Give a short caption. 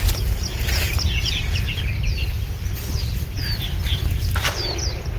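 Small birds chirping in many quick, short, sliding calls over a steady low rumble.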